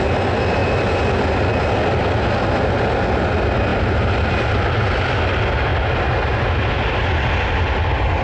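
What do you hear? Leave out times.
Jet airliner engines running at high power close by.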